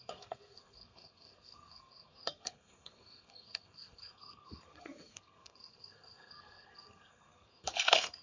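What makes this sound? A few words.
food handling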